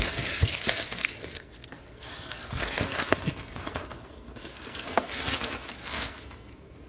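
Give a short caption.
Foil trading-card pack wrappers crinkling and being crumpled in several bouts.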